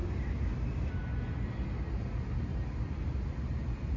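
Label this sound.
car horn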